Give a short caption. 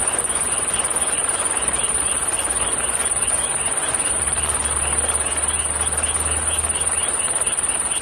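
Crickets chirping steadily in a forest.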